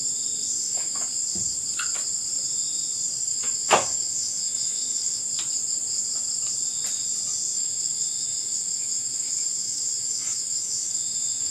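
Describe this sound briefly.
A steady chorus of night insects chirring at a high pitch, with a fast pulsing beat in it. A few sharp clinks and knocks of dishes and utensils stand out over it.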